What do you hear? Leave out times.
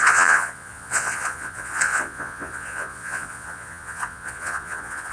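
A one-handed bar clamp being squeezed tight on the boards of an MDF and hardboard jig.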